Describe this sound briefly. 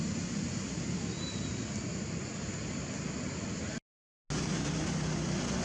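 Steady outdoor background noise with a low rumble and no distinct events.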